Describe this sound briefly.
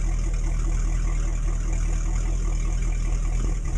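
Sterndrive boat engine idling steadily on a garden-hose flush attachment, its Volvo Penta SX-M outdrive just filled with gear oil, with cooling water splashing out around the drive.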